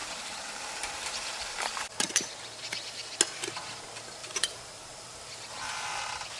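Freshwater mussels handled in shallow river water: light water sloshing and a few sharp shell clicks, mostly between about two and four and a half seconds in.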